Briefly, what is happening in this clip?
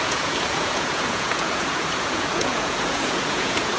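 Steady rush of a waterfall sliding down a sloping rock face into a pool, an even hiss of water, with a few faint clicks.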